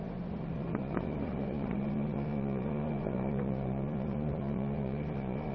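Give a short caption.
Steady low mechanical hum, like an engine running, with a faint steady high whine above it and a few scattered small ticks.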